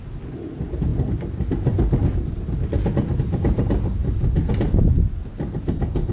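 Outboard motor's lower unit (gearcase) being wiggled and pulled loose by hand: an irregular run of metal clunks and rattles, loudest about five seconds in.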